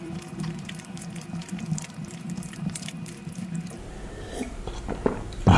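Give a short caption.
Close-miked mouth sounds of someone chewing a sticky, sauce-coated fried chicken lollipop: faint wet clicks and smacks.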